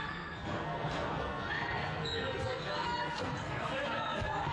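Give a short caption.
Echoing gym sound of an indoor game: players' indistinct voices calling out, with repeated thuds of feet on the hardwood floor.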